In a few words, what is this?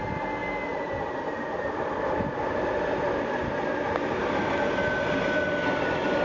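diesel locomotive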